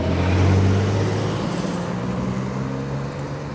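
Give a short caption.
EMD GP10 diesel-electric locomotive, with its 16-cylinder two-stroke 567 engine, running under power as it passes.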